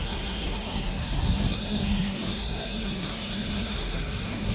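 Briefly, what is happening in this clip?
Another model aircraft's engine running steadily nearby, a high whine over a broad drone.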